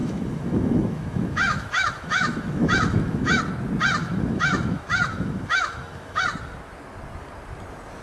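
Crow cawing close to the microphone: a run of ten caws about two a second, starting about one and a half seconds in and stopping about six and a half seconds in, over a low rumbling noise.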